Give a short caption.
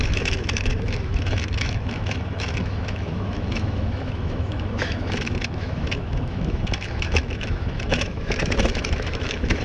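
Mountain bike riding over a dirt trail: tyres crunching over the surface and the bike rattling with many small clicks and knocks over bumps, with wind buffeting the microphone as a steady low rumble.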